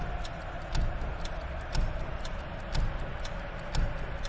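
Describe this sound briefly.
Countdown-clock ticking.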